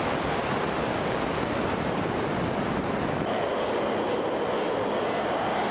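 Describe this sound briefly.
Tricopter's electric motors and propellers whining at a steady pitch, heard from the onboard camera.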